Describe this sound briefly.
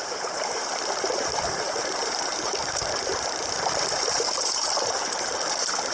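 Clear mountain stream running steadily over a rocky bed.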